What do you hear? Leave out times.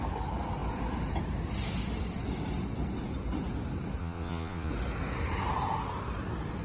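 Union Pacific diesel freight locomotives and a double-stack container train rolling past close by: a steady, loud rumble of engines and wheels on rail, with a few brief swells in the higher sound.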